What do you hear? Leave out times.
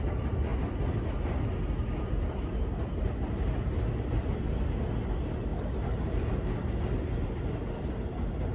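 R160 New York City subway train running past on an elevated track, a steady loud rumble of wheels on rail that slowly fades as the train pulls away into the distance.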